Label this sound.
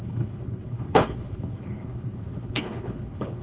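aluminium frame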